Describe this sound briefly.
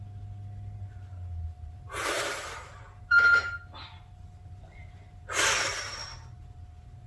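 A woman breathing hard through a set of kettlebell front raises.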